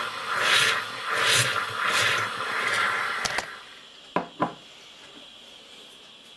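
Coffee machine steam wand frothing milk in a jug: a loud hiss and gurgle that swells and fades about every 0.7 s, stopping about three and a half seconds in. Two quick clicks follow about a second later.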